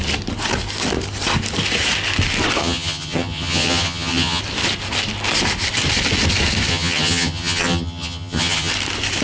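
A knife slitting open a duct-taped plastic mailer, with the plastic and tape crinkling and tearing as it is pulled apart. The sound is a continuous run of irregular scratchy crackles and rips.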